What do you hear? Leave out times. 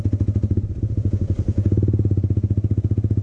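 Yamaha MT-15's single-cylinder engine through an aftermarket Akrapovic exhaust, running under way as the bike accelerates.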